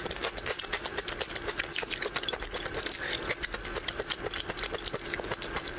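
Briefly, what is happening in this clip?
Close-miked eating of crab and shrimp: a dense run of wet chewing and small cracking clicks of shell, over a steady low hum.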